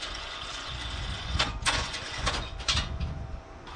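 Several sharp metal clanks and scrapes from heavy ride parts being handled, over a steady engine rumble. The clanks come in a cluster through the middle, and the background drops slightly near the end.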